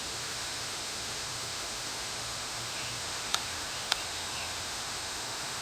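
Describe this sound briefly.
Steady rushing of a flowing stream.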